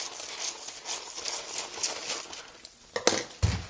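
Scissors cutting through baking paper, with the sheet rustling and crinkling in quick, uneven snips; a few dull knocks near the end.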